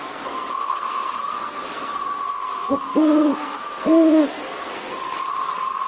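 An owl hooting: a brief note followed by two longer, level hoots about two and a half to four seconds in. Under them runs a steady, slightly wavering high tone.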